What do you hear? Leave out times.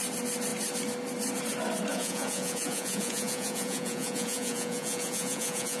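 A block of chocolate being grated on a metal hand grater.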